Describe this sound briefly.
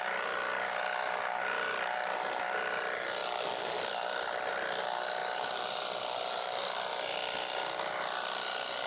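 Battery-powered handheld tea-plucking machine running steadily, its electric motor driving the cutter as it shears tea shoots off the bushes.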